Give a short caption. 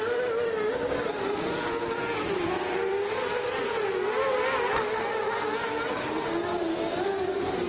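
Several autocross sprint-car buggies racing together, their engines revving hard, with the pitch rising and falling continually.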